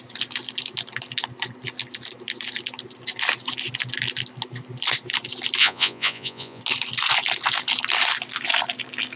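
Foil trading-card pack crinkling and crackling in the hands as it is torn open, with a run of dense, louder crinkling about six and a half to eight and a half seconds in as the wrapper is pulled apart. A faint steady hum sits underneath.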